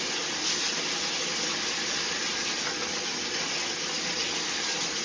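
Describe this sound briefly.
Bathtub faucet running, water pouring steadily into a filling tub.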